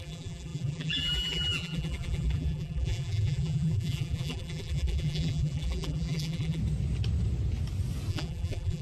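Black woodpecker giving one loud, drawn-out call about a second in, lasting under a second. A few faint, short high notes follow over a steady low rumble.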